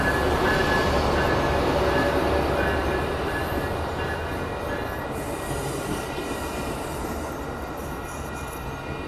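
Amtrak Coast Starlight passenger train passing close by: its baggage car and Superliner double-deck cars rolling over the rails, with a thin steady high squeal from the wheels. The sound slowly gets quieter as the train goes by.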